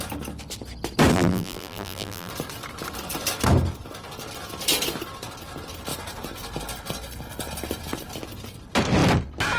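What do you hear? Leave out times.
A few separate dull thumps over quiet background.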